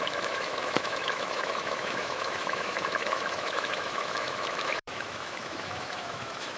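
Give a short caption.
Fish curry simmering in a clay pot over a wood fire: a steady bubbling hiss, with scattered small crackles in the later part.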